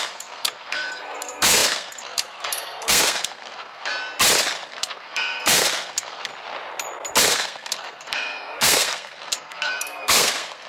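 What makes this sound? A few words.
gunfire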